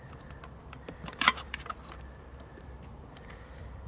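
Screwdriver clicking and scraping against a grease-packed CV joint as the driveshaft and its circlip are worked into place. Scattered light ticks, with one louder clatter of clicks about one and a half seconds in.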